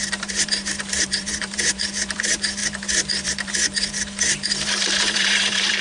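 Thread being cut by hand with a die on an aluminium plug held in a bench vise: quiet, irregular scraping and clicking of metal on metal as the die stock is worked.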